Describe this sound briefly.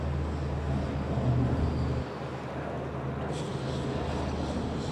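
Yamaha outboard engine on a Robalo 246 Cayman bay boat running at speed past the listener: a steady low drone over a wash of water and wind noise.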